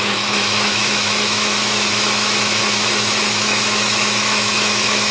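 NutriBullet blender running steadily on its low setting, blending strawberries in juice: a constant motor hum under a loud, even whir.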